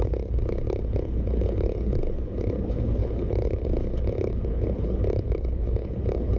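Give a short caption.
Steady cockpit noise of an ATR 42-320's Pratt & Whitney PW121 turboprop engines and propellers, with a deep rumble underneath.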